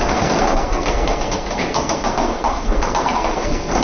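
Footsteps and a wheeled suitcase rolling across a hard tiled floor: a quick, uneven run of clicks and taps over a low rumble.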